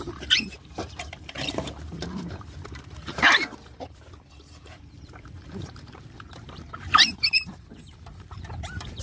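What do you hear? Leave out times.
Several young dogs eating together from a metal bowl, with occasional sharp knocks as the bowl is jostled.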